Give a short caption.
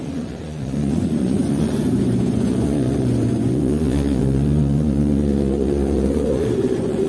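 4x4 pickup truck's engine running under load on a rough dirt track, its pitch rising and falling, with a few sharp knocks later on. Heard from the open truck bed.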